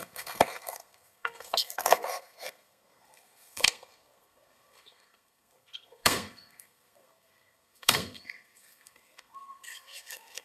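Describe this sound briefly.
Hatchet chopping through a raw goose wing on a wooden chopping stump.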